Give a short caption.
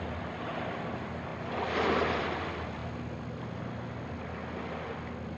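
Small waves of a calm sea washing onto a pebble shore.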